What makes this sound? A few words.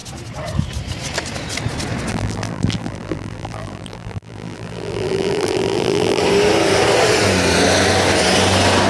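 car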